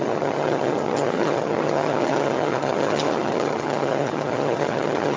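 Steady road noise inside a moving car's cabin: tyre rumble on the asphalt with a low, even engine hum, unchanging throughout.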